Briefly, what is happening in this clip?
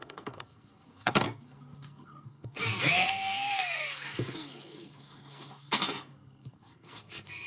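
Handheld corded power drill boring into a pine frame corner.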